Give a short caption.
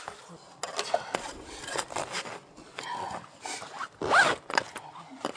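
A tent zipper rasping in short pulls, mixed with the rustle and scrape of nylon tent fabric and a flexible heater duct hose being worked through the tent wall.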